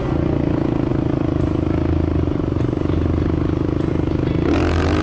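Dual-sport motorcycle engine running steadily at low trail speed, heard up close from the riding bike. Near the end it rises in pitch as the rider opens the throttle.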